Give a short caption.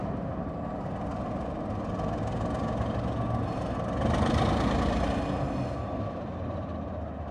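Baldwin diesel switcher locomotive running at low speed with a steady low engine drone.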